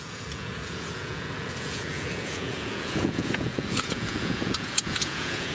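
Low, uneven rumble in the cabin of a parked car with its engine running, getting louder about two and a half seconds in, with a few light clicks.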